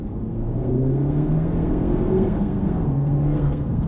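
2017 Honda Civic Type R's turbocharged 2.0-litre four-cylinder heard from inside the cabin while driving. The revs climb for about two and a half seconds, then drop and settle lower.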